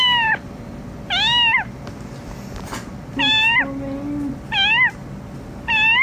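A juvenile kitten meowing repeatedly while it is being held still: five short, high-pitched meows, roughly one every second and a bit.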